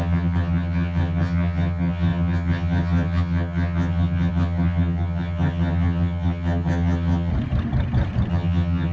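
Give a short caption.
Long-tail boat engine running steadily at cruising speed, heard close up from aboard the wooden boat as an even, fast pulsing throb.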